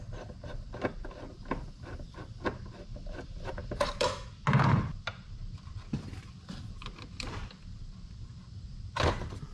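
Hands and tools working in a car's engine bay while loosening the clamps on the air cleaner box and its intake hose: a run of light, quick clicks, then a few louder clunks and knocks.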